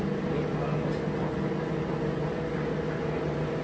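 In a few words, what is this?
machine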